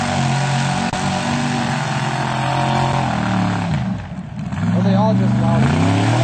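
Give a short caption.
Lifted mud-bog truck's engine running hard at high revs as it churns through a mud pit.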